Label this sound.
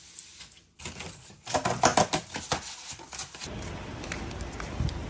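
handling noise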